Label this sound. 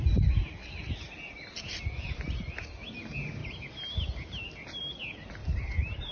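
birds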